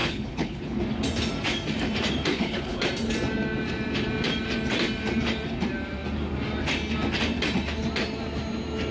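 Bangladesh Railway intercity passenger coaches rolling past close by, their wheels clattering over the rail joints in an irregular run of sharp knocks over a steady low rumble.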